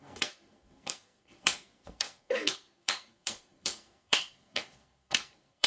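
Bare hands and feet clapping together, skin on skin, in a quick run of sharp slaps at about two a second.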